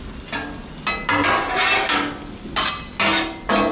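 Metal spatula scraping repeatedly across the steel cooktop of a Blackstone griddle, pushing small potatoes through sizzling bacon grease, with a sharp clack near the end.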